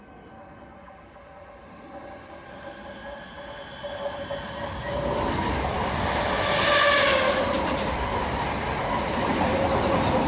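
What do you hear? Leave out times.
Eight-car Class 317 electric multiple unit running through the station at speed without stopping.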